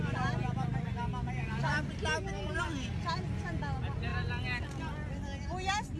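Voices talking over the steady low rumble of a jeepney's engine, heard from inside the passenger cabin.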